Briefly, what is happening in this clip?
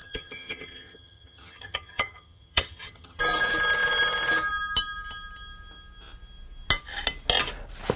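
Telephone bell ringing unanswered.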